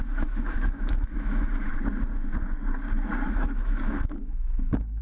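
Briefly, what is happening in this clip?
Whitewater rushing around a surfboard, heard through a board-mounted action camera with wind buffeting its microphone.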